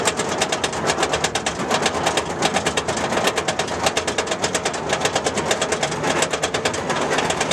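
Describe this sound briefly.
Goliath roller coaster train climbing its chain lift hill: a rapid, steady clacking from the lift chain and the anti-rollback ratchet beneath the cars.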